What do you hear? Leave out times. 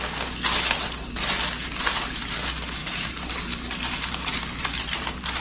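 Aluminium foil crinkling as it is folded and crimped by hand.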